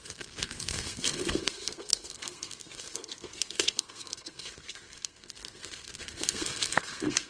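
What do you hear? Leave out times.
White plastic packaging bag crinkling and rustling as it is handled and pulled open, with irregular sharp crackles.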